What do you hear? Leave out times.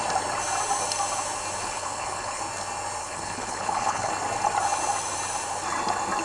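Underwater ambient noise picked up by the camera.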